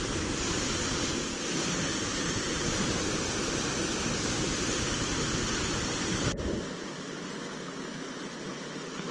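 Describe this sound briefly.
Steady rush of a mountain stream and small waterfall pouring over rocks.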